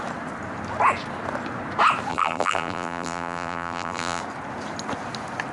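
Small dog barking: one short, high bark a little over half a second in, then three quick barks in a row about one and a half seconds in.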